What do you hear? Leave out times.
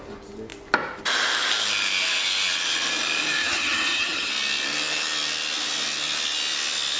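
A few sharp knocks.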